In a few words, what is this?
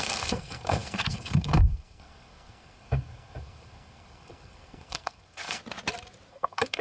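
pouring liquid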